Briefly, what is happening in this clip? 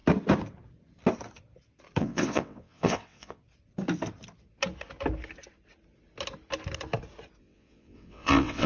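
Packaged food being put into a refrigerator by hand.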